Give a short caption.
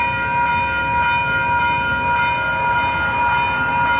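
Freight train of autorack cars rolling slowly past with a low rumble, over a steady set of high ringing tones that hold throughout.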